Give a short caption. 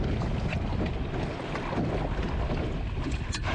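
Wind buffeting the microphone of a camera mounted on a Moth sailing dinghy under way, over water rushing along the hull, with a couple of brief louder hisses.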